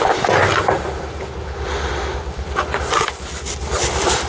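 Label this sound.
handling noise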